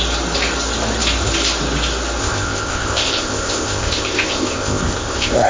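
Overhead shower running steadily, water spraying down and splattering.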